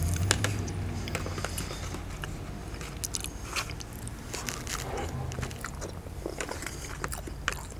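Close-miked eating sounds: a metal fork clicking and scraping in a plastic tray of chili cheese fries, with chewing between, as scattered small clicks throughout.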